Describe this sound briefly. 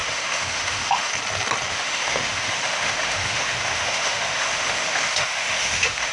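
Canned sardines sizzling in a wok with sautéed onion, garlic and tomato, while a metal spatula scrapes and taps against the wok as it is stirred.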